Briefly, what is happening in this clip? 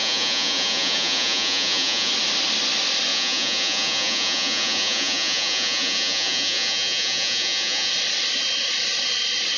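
Jet airliner's engines running: a steady rushing noise with a thin high whine.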